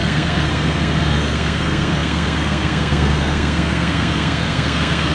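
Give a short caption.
A vehicle engine running steadily at idle, a loud low hum.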